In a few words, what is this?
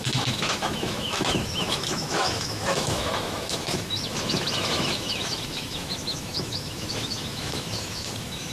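electrical wires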